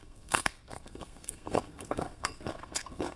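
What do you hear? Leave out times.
Close-miked eating sounds: chewing and crunching with scattered sharp clicks, several of them louder, of chopsticks against a ceramic bowl.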